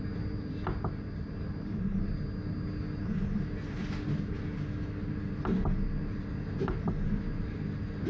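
Sharp clicks in pairs, four times, from the push switch of a rotary encoder being pressed and turned to step through an irrigation controller's LCD settings menu, over a low steady hum.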